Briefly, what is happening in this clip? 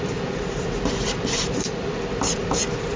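Felt-tip marker writing on a sheet of paper on a tabletop: a series of short, separate strokes, over a steady low hum.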